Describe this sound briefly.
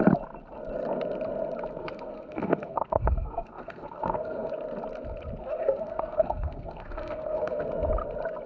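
Underwater sound picked up by a camera beneath the sea: gurgling water noise dotted with clicks and crackles.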